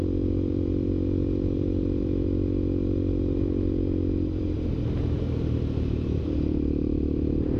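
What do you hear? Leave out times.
Dirt bike engine running steadily under way on a gravel road, heard from on board the bike.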